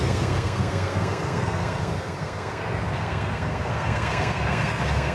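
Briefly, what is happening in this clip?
Diesel engines of tractor-trailer trucks pulling past at low speed one after another, a steady drone mixed with tyre noise on wet pavement.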